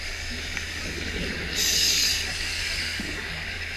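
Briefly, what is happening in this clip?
Scuba diver breathing through a regulator underwater, heard through a GoPro's waterproof housing.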